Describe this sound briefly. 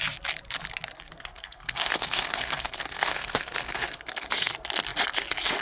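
Foil wrapper of a baseball card pack being torn open and crinkled by hand.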